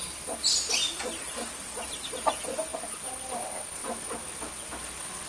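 Chickens clucking in short, repeated calls.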